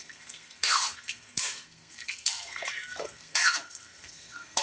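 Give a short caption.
A spatula stirring a chunky tomato-based stew in a wok.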